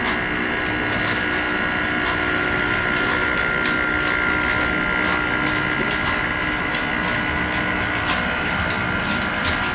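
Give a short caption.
Model train freight cars rolling past, their wheels clicking irregularly over the track joints, over a steady high hum.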